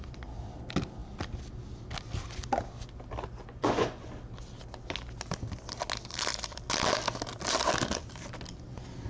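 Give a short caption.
Trading-card box packaging being opened by hand: the wrapper crinkles and tears in irregular bursts, with cardboard and cards being handled.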